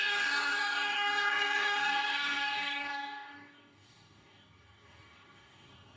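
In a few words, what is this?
train horn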